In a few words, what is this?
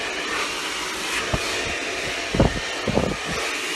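hair dryer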